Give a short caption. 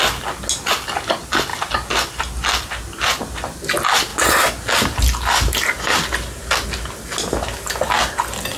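Close-miked eating: repeated wet slurps of spicy cold buckwheat noodles (bibim naengmyeon) with chewing between them.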